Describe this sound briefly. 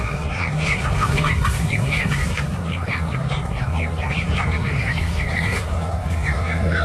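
A group of young pullets peeping and clucking as they eat from a hand: many short, high chirps with quick pitch slides, overlapping throughout.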